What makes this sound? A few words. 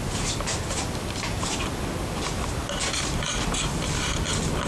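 clicks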